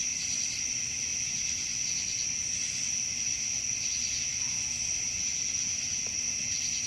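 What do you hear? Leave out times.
Steady chorus of night-singing insects with a high, faintly pulsing trill.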